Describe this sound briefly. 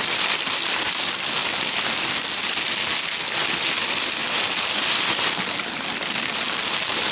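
Thin plastic bag film crinkling and rustling continuously, a dense spray of fine crackles that rises and falls only a little.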